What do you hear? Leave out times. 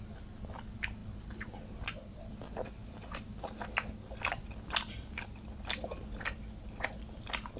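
Close-miked eating.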